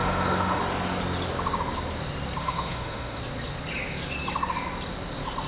Zhonggua Rd., Puli Township - Bird calls
Bird calls, Early morning
Zoom H2n MS+XY
Puli Township, Nantou County, Taiwan, June 2015